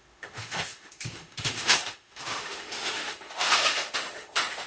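Plastic felt-tip markers being gathered up and moved aside on a desk: a run of clatters and rustles, loudest about two seconds in.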